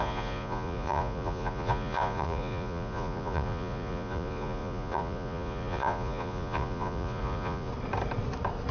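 Irregular light clicks and taps of small metal parts and tools being handled on a car amplifier's circuit board and metal chassis during reassembly, with a short cluster of clicks near the end.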